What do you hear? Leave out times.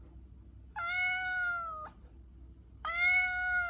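A cat meowing.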